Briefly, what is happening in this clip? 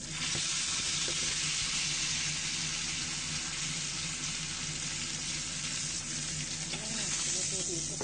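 Bone-in Angus beef steak sizzling in hot fat in a frying pan.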